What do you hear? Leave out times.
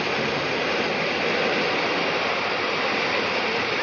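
Fountain water jets spraying, with the spray pouring down onto the paving and a rubber dinghy: a steady rushing hiss.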